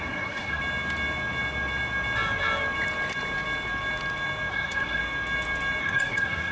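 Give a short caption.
Comeng electric suburban train approaching over the tracks.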